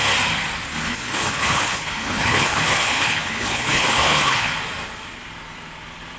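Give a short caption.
Petrol brush cutter engine running under load.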